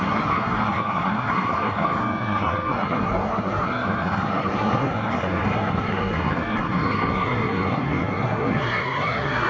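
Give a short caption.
Gerstlauer Euro-Fighter steel roller coaster train running along its track overhead, a steady roar carrying a sustained whining tone, echoing in a large hall, with voices of riders and onlookers mixed in.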